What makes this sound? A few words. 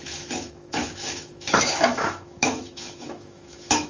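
spatula on pan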